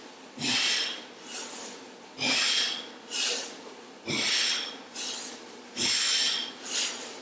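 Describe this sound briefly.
A man's hard, rhythmic breathing during kettlebell swings.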